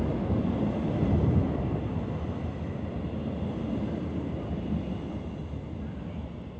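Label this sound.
freight train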